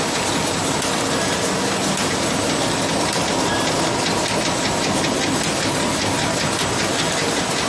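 Sharp-bottom paper bag making machine running: a steady mechanical clatter from its rollers and feed, with sharp clicks that come more often from about halfway.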